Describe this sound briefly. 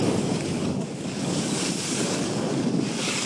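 Wind buffeting the microphone at speed, with the hiss and scrape of edges on packed snow rising in repeated surges, turn after turn.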